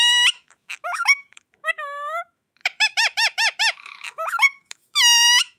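Rose-ringed (Indian ringneck) parakeet calling: a loud, harsh, high-pitched squawk at the start and another about four and a half seconds in, with shorter chattering calls between them, including a quick run of about eight rapid calls around two and a half seconds in.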